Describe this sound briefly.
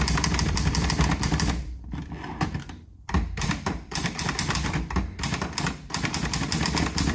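Olivetti Lettera 22 manual portable typewriter being typed on: fast runs of sharp key-and-typebar strikes against the platen, broken by two short pauses, ending in a few scattered clicks.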